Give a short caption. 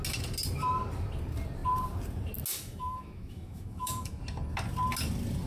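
Steel screwdriver working the screws of a UPS's sheet-metal battery bracket: scattered sharp metallic clicks and clinks.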